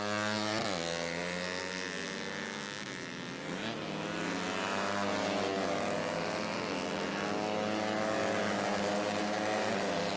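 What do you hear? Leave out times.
A pack of 130cc four-stroke racing motorcycles with big-bore kits, several engines running hard at high revs. Their pitches overlap and glide up and down as the bikes pass.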